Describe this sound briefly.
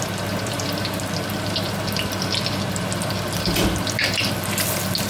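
Spring rolls deep-frying in a wok of hot oil: a steady sizzle, with a dozen or so sharp clicks and knocks scattered through it as a wire spider skimmer turns the rolls against the wok.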